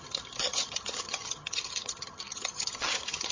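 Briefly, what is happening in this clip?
Plastic wrapper of a 2021 Prizm basketball card pack crinkling and tearing as it is ripped open by hand: a run of small crackles.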